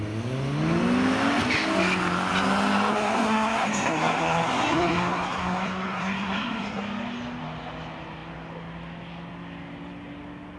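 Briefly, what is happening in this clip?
Turbocharged Mazda Miata with a swapped-in BPT engine launching and accelerating hard down a drag strip.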